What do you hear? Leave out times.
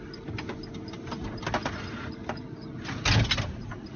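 A person climbing out of a tractor cab: a steady low hum.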